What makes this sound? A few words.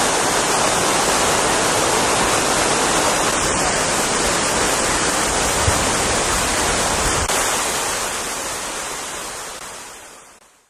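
fountain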